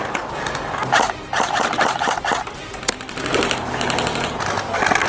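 Airsoft rifle firing: about six single shots in quick, uneven succession over a second and a half, then a short rapid burst of several shots near the end.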